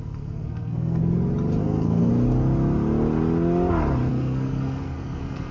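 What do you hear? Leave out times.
Lamborghini Urus Performante's twin-turbo 4.0 V8, with its standard Akrapovic exhaust, heard from inside the cabin as the car accelerates.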